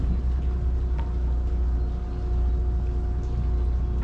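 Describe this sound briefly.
Fishing boat's engine running steadily at low speed, a deep rumble with a faint steady whine above it. A few light knocks and clicks come through it.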